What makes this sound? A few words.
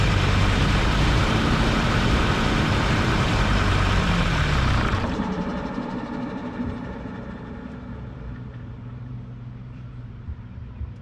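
diesel engine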